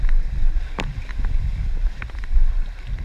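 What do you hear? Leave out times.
Moving river water around an inflatable kayak, with wind rumbling on the microphone. A few sharp knocks stand out.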